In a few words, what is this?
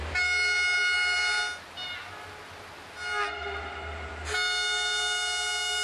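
train horn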